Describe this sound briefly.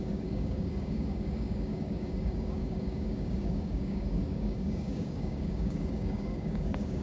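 Inside the cabin of an Airbus A320 taxiing: a steady low rumble from the idling twin jet engines and the rolling wheels, with a constant hum running through it.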